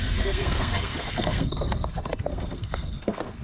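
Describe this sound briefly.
Wind buffeting the microphone on a small fishing boat at sea, a loud irregular rumble.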